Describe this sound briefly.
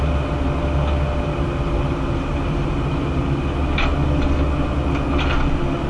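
Cat 308 CR excavator's diesel engine running steadily while the machine works, heard from inside the cab, with scattered clusters of sharp clicks and knocks as the bucket and arm move dirt.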